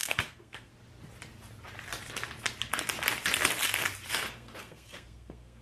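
Plastic shrink wrap being torn open and peeled off a new phone box. It crinkles and crackles in bursts, loudest from about one and a half to four seconds in, then dies away.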